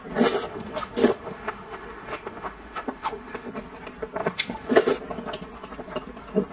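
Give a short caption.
Close-miked slurping and chewing as a person eats spoonfuls of milky purple rice soup with tapioca pearls from a wooden spoon, in irregular bursts of mouth sounds with short pauses between.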